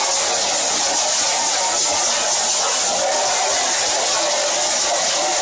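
A 24 by 16 heavy-duty hammer mill running steadily as it crushes brass door knobs, along with the conveyor belt it feeds, making a continuous, even mechanical noise.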